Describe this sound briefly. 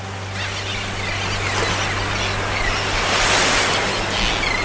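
Outdoor ambience of a seabird nesting colony.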